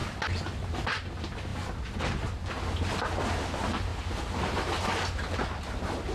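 Handling noise of a waterproof duffel bag being set down on a small folding camp table and its straps moved: rustling and scuffing with footsteps, and two sharp knocks about half a second and a second and a quarter in.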